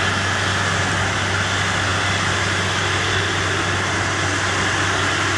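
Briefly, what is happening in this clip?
Claas Lexion 750 combine harvester running steadily while threshing maize and unloading grain into a trailer alongside: an even machinery drone with a low hum underneath.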